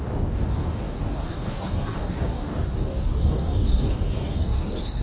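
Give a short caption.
Birds chirping in short high calls over a steady rushing background noise.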